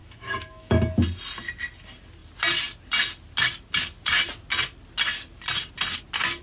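A stiff hand brush scrubbing the bare cast-iron body of a Stanley No. 8 jointer plane dry. There is a short knock about half a second in. From about two seconds in come brisk back-and-forth strokes, about three a second.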